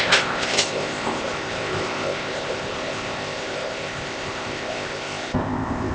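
Dental equipment running: a steady mechanical hum with a thin, wavering high whine, and a few sharp clicks about half a second in. The sound changes abruptly near the end.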